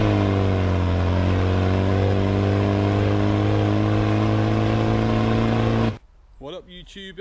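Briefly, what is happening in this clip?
Land Rover's 300Tdi diesel engine driving under way.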